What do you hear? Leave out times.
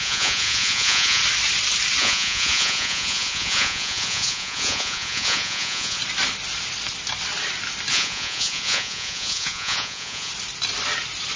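Sea snails in their shells sizzling in hot oil in a wok, stirred with a metal spatula.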